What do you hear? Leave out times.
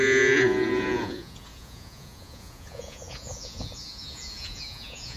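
Cattle mooing.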